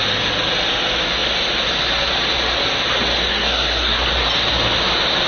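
Steady hiss of running water with a low hum underneath, from the water station's filtration equipment.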